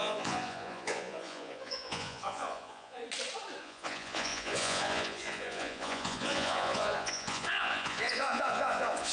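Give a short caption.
A basketball bouncing on a sports-hall floor in repeated thuds, with players' voices and shouts in the large hall.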